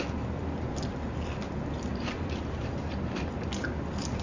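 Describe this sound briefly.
A person biting and chewing crispy Korean fried chicken.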